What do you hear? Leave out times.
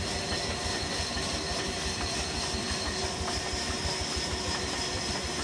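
Belt-driven sawmill saw and its electric motor running steadily, a continuous mechanical rattle with a steady high whine.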